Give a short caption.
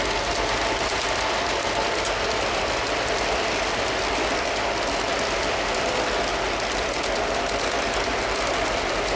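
G scale model freight train cars rolling past on garden-railroad track: a steady rolling noise of wheels on the rails, with scattered light clicks.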